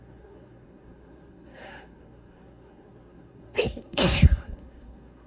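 A woman sneezes once, loudly, about three and a half seconds in, in two quick parts: a short sharp burst, then a bigger one.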